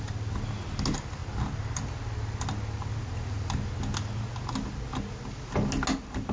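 Scattered sharp clicks of a combination key lockbox being worked, with a quicker, louder run of clicks and clatter near the end as it is opened, over a steady low hum.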